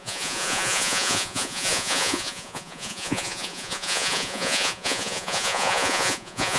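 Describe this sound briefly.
Brown paper packaging crinkling and tearing in irregular bursts as it is unwrapped from a small candle jar by hand.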